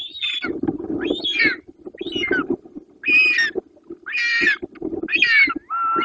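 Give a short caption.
Short-toed eagles calling at the nest as the male delivers a snake to the incubating female.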